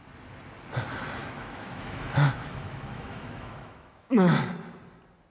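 A person breathing out heavily and audibly, then a short voiced sigh that falls in pitch.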